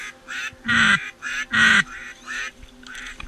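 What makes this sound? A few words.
duck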